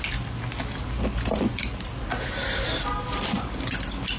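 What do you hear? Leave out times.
Boiled crayfish shells being cracked and peeled by hand, with chewing of the meat.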